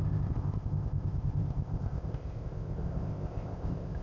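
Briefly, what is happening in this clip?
1997 Yamaha Virago 1100's air-cooled V-twin running through aftermarket Vance & Hines pipes, a steady, rapid low exhaust pulse as the bike pulls away from a stop.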